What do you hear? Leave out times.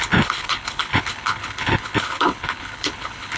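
Small clicks, taps and crinkling of thin, pressed-out puzzle-kit pieces being handled and slotted together by hand.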